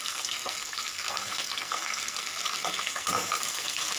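Freshly added sliced onions sizzling in hot oil in a wok while a perforated steel ladle stirs them. There are a couple of sharper ladle strokes against the pan in the second half.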